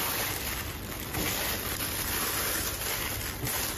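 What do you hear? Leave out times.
Thin disposable plastic gloves crinkling and rustling as hands press and knead a sticky marshmallow and biscuit mixture in a dish, a continuous run of irregular crackles.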